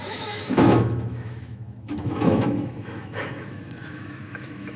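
Food lift (dumbwaiter) door shutting with a loud bang about a second in, followed by a clattering rattle and a lighter knock, heard from inside the small lift car. A low steady hum follows as the lift sets off.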